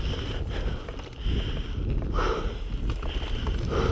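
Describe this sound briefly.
Mountain bike being ridden fast down a rough trail: heavy wind rush on the microphone, with constant rattles and knocks from the bike and tyres over the ground.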